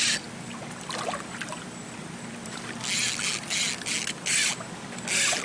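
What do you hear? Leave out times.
Hooked American alligator thrashing at the water's surface.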